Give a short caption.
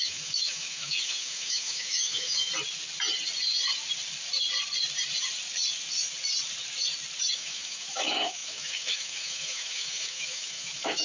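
Cubed chicken thigh sizzling and crackling in hot oil in a stainless steel frying pan.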